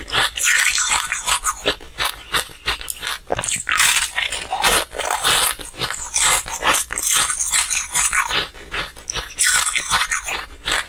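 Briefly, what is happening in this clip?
Hard ice being bitten and chewed: a dense, unbroken run of sharp crunches and crackles.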